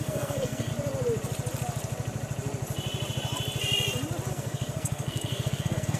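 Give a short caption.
A small engine running steadily with a low, even putter, with faint voices over it.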